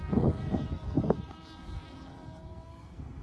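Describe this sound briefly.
Parrot Disco fixed-wing drone's electric pusher propeller whining as it flies overhead.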